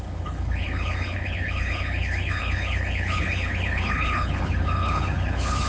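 Truck's reverse alarm warbling, a tone sweeping up and down about four to five times a second, starting about half a second in and fading over the last second, over the low running of the truck's diesel engine as it backs up.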